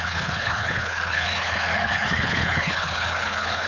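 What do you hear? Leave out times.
Sonalika DI-50 RX tractor's diesel engine running steadily under load while pulling a rotary tiller through field soil, a low engine hum under a busier whirring, churning noise from the tiller.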